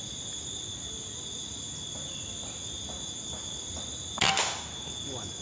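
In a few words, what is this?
air rifle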